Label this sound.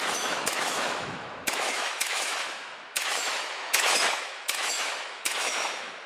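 gunshot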